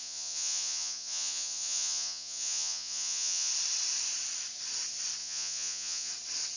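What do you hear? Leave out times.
Gravity-feed airbrush hissing as it sprays white paint in repeated passes.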